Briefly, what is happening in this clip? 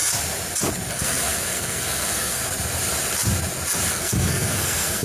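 Fancy Kitty Kitten drum carder turning with angora and wool on its carding cloth, a wire burnishing brush held against the drum: a steady rustling hiss of teeth through fibre. A handful of sharp clicks break it along the way.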